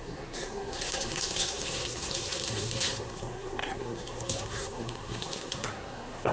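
Kitchen tap running into the sink, water splashing for about five seconds from about half a second in, over a steady hum. A sharp clank near the end.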